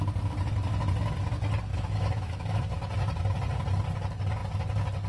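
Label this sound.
car exhaust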